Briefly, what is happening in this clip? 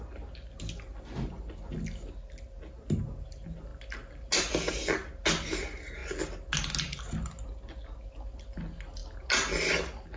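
A person eating close to the microphone: chewing and mouth clicks at an irregular pace.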